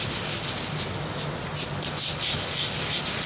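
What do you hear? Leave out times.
Hands rubbing and scrubbing shampoo lather through hair on the scalp, soft scratchy rubbing strokes coming in spells, over a faint low steady hum.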